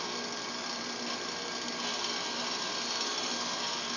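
Bench grinder running steadily with a wire wheel, a constant hum with a hiss over it, as the wheel brushes the hardened outer layer off the edge of a rubber mallet head to chamfer it.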